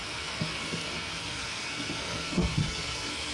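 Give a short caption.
Wind blowing across the microphone.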